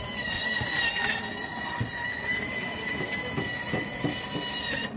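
Electric band saw cutting through a large catfish, its blade running with a steady high-pitched squeal that wavers slightly, cutting off suddenly about five seconds in.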